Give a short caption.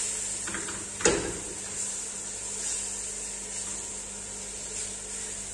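Chicken pieces sizzling in oil in an aluminium stockpot while a wooden spoon stirs them, scraping and knocking against the pot. The chicken is being sautéed with its spices.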